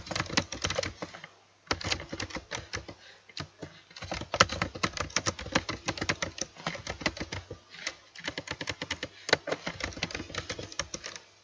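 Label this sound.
keyboard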